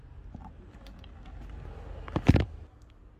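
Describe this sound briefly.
Handling of a speaker's toroidal transformer and its wiring plugs on a wooden workbench: small clicks and rustles.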